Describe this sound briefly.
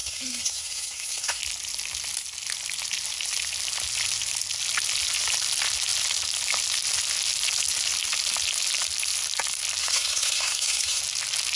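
Whole fish sizzling on a hot stone slab over a wood fire.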